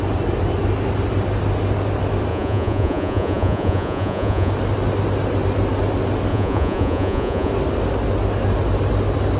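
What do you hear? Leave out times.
Steady mechanical drone of air-conditioner condenser units and ventilation ducts: a constant low hum under an even rushing noise.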